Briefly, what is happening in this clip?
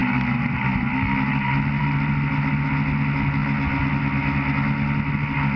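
Tricopter's three electric motors and propellers spinning up from rest.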